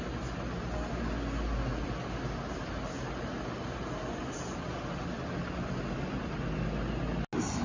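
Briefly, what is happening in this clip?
Construction noise from outside: the steady low rumble of a heavy engine running.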